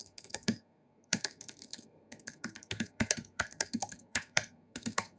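Typing on a computer keyboard: quick, irregular runs of keystrokes, with a short pause about half a second in.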